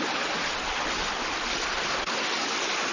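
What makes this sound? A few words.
sea waves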